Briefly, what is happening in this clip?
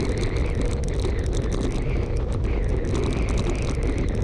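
Wind rushing over the camera microphone on a fast bicycle descent.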